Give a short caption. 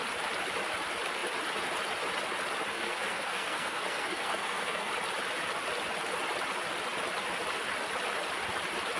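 Shallow stream running over rocks: a steady rush of water.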